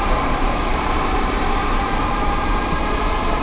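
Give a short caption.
Tiny Blade Nano QX FPV quadcopter's motors and propellers whining steadily in flight, heard from the onboard camera.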